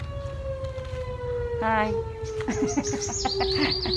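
A distant siren holding one long, steady note that slowly sinks in pitch as it winds down. Near the end, a loud burst of high, quickly bending calls cuts in over it.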